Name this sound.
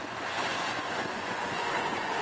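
train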